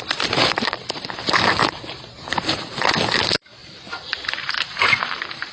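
Irregular bursts of rustling and crackling, as of movement through dry ground cover. It cuts off abruptly about three and a half seconds in, and fainter rustling follows with one sharp click.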